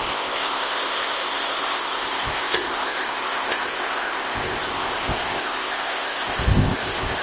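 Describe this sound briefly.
Rain falling steadily, a dense, even hiss.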